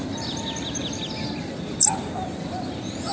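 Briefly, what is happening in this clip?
Female bananaquit calling.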